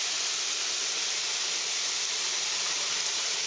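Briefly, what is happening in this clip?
Rail-car ballast plow blade scraping and shoving crushed-stone ballast along the track as the car rolls, a steady, loud gravelly hiss.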